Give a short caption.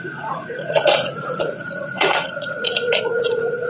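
Screwdriver clicking and tapping against screws and the metal chassis of an all-in-one PC, a string of small metallic clicks with two louder knocks. A faint steady high tone runs under most of it.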